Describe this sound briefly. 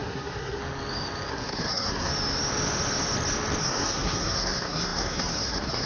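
Electric motor and three-blade propeller of a foam-board RC plane whining steadily in flight, with rushing air noise under it; the pitch wavers up and down with throttle.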